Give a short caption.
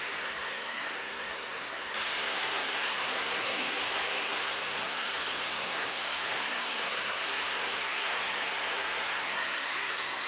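Steady, even rushing noise of the exhibition hall's ambience, with a faint hum and no distinct clicks.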